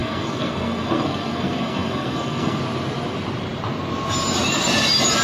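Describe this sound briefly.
A heavy vehicle rumbling steadily and growing louder.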